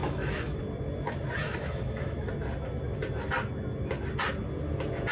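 A kitchen knife chopping sausage into small cubes on a plastic cutting board: irregular sharp taps of the blade against the board, a few of them louder towards the end.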